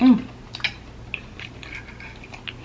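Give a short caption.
Close-miked chewing of a green-lipped mussel, with small wet mouth clicks throughout.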